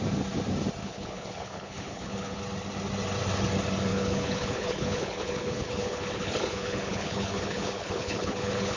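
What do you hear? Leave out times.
Kubota DC70 rice combine harvester running steadily as it cuts rice; its diesel engine holds an even pitch.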